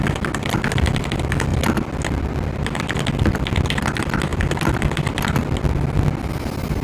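Typing on a GMMK Pro mechanical keyboard with Everglide Aqua King linear switches: many quick keystrokes at an uneven pace.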